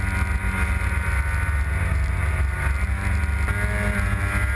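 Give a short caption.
Polaris RMK snowmobile's two-stroke engine running hard through deep powder, its pitch rising and falling with the throttle.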